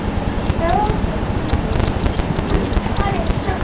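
Quick irregular clicks and taps of a kitten and a hand handling the camera close to its microphone, with a couple of short, faint, falling calls from the kitten.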